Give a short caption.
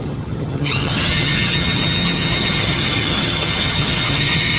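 Electric fishing reel motor whining as it winds in line.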